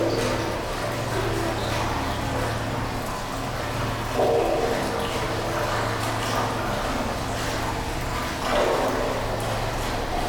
water reservoir - KODAMA document
the sound inside of the village water reservoir - above la pommerie, france - recorded during KODAMA residency September 2009
France, 20 October 2009